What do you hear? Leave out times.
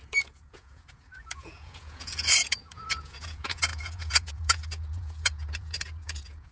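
Car wheel lug nuts being worked with a cordless impact wrench.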